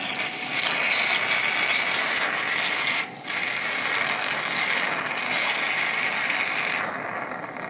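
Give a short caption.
Surgical instruments at work in a dog's opened nasal cavity during a dorsal rhinotomy.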